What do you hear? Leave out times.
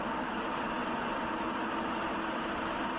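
Sapporo Municipal Subway Tozai Line train running at steady speed through the tunnel, heard from inside the car: the continuous, even running noise of its rubber tyres on the concrete guideway, with a faint steady hum underneath.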